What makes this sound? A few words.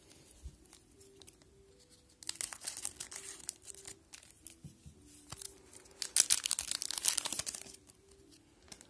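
card pack wrapper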